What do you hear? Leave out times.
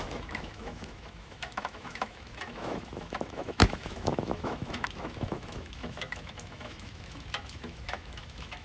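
Rain falling during a thunderstorm, with a steady hiss and many heavy drops tapping irregularly.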